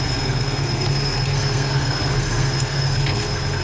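Steady low drone of a military vehicle's engine running, heard inside the crew cabin, with a thin steady high whine over it and a few faint clicks of gear.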